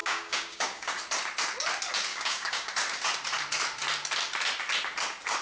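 The last ukulele chord rings out and fades in the first second, then a small group of people claps, faint and uneven, individual claps still distinct.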